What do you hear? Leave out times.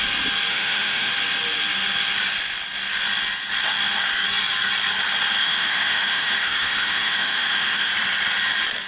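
Small metal lathe running, its gear train whining steadily.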